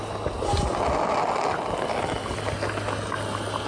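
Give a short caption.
Wind buffeting the microphone in gusts.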